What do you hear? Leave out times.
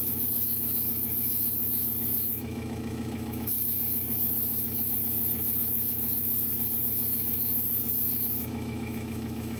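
Airbrush spraying paint in repeated hissing bursts, about five.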